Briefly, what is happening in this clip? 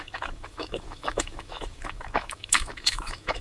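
Close-miked wet chewing and mouth sounds of someone eating saucy food, dense small clicks throughout, with a few louder slurps.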